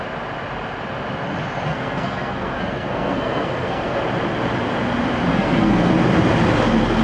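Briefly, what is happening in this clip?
First TransPennine Express Class 185 diesel multiple unit running into the station.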